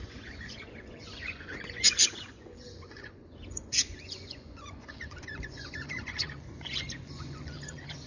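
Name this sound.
budgerigar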